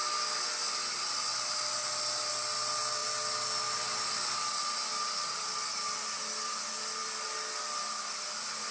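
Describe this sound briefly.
Walkera V120D02S RC helicopter in flight: its electric motor and rotor blades make a steady high-pitched whine, its pitch shifting slightly as the helicopter hovers and manoeuvres.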